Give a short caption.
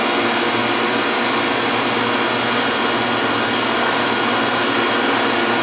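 Metal lathe running steadily under power: a constant mechanical whir with several steady whining tones from its motor and gear train, holding even throughout.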